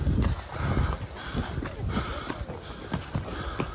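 Footsteps scuffing and crunching up a stony dirt slope, with scattered irregular clicks, the sharpest near the end, and the rustle of a nylon jacket rubbing close to the microphone.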